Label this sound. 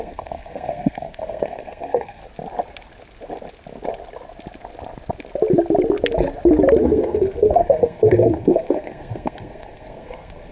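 underwater water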